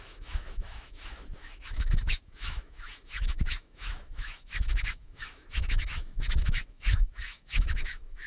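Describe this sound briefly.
Close-miked ASMR rubbing and brushing against the microphone.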